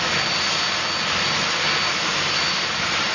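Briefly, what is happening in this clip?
Rolls-Royce Conway turbofan engines of a Handley Page Victor K.2 running on the ground during start-up: a loud, steady rush with a constant high-pitched whine over it.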